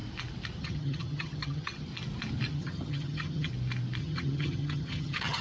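Fishing retrieve of a wooden two-piece wake bait on a baitcasting reel: a regular light clicking, about five clicks a second, over a low steady hum as the bait is reeled slowly and rocks back and forth. Just before the end, a louder rush of splashing water comes in as the retrieve speeds up.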